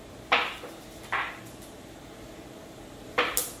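Glass marbles clicking: a marble flicked from the knuckles knocks against target marbles on a cloth-covered table. A few separate sharp clicks, two of them close together near the end.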